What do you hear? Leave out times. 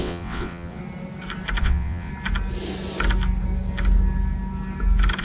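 Insects trilling steadily in one high, even band, with a faint low hum underneath and light clicks now and then.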